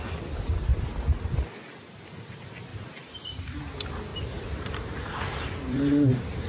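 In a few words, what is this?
ambience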